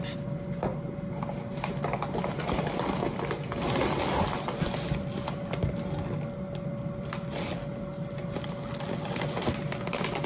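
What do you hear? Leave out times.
Shopping being unpacked from a fabric bag onto a metal kitchen counter.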